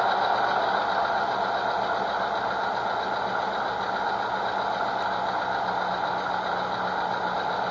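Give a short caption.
HO-scale Santa Fe PA and PB diesel locomotives' ESU Select sound decoders playing a diesel engine sound through small speakers, running steadily.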